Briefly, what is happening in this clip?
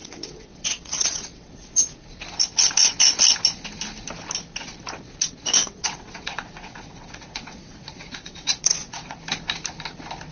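Scattered sharp metallic clicks and clinks of the front brake caliper, its bolts and the brake-line clamp being handled on the fork leg.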